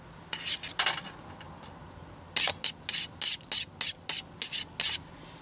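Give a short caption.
Metal tongs clinking and scraping on an aluminium mess tin lid as the burning charcoal on top is lifted off.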